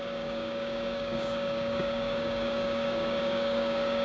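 Hot air rework station blowing: a steady whir of air with a low hum, growing gradually louder.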